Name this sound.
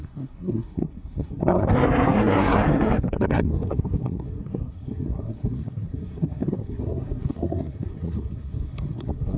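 wind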